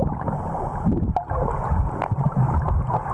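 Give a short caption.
Muffled, steady rush and gurgle of water heard through an underwater camera housing as a freediver swims, with a few faint clicks.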